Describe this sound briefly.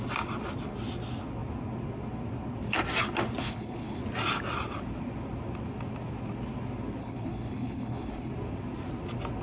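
Paper pages of a bound notebook being turned and rustled.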